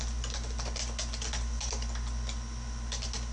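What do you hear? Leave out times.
Typing on a computer keyboard: irregular runs of keystrokes as a terminal command is typed.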